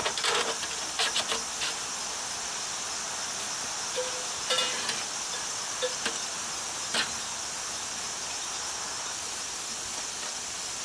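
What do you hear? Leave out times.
A steady high-pitched insect chorus.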